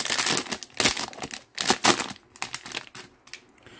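Plastic wrapper of a baseball card pack crinkling and tearing as it is ripped open by hand, in irregular crackles that fade after about two seconds.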